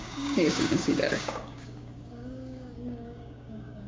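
A voice making a short, loud, wordless sound about half a second in, followed by faint held notes near the end.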